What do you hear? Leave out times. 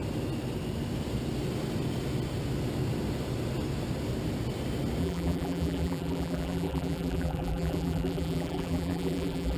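Steady, loud rush of airflow over a glider's canopy in flight, mixed with the distant drone of the tow plane's propeller engine ahead.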